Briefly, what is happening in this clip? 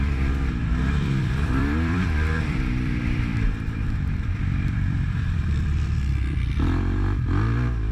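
Motocross bike's engine, heard from on board while racing a dirt track, revving up and dropping back again and again as the rider accelerates and backs off.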